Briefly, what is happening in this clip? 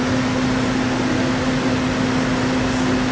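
A steady hum with one constant droning tone, like a fan or air-conditioning unit running.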